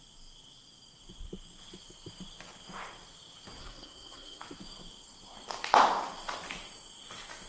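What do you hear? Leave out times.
Slow footsteps on a debris-strewn floor, with a steady high chirring of crickets in the background.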